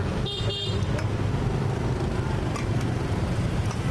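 Steady street traffic noise throughout, with a short vehicle horn toot about half a second in.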